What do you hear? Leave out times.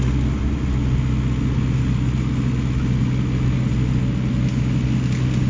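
Wood fire in a split-log stove crackling under a pot.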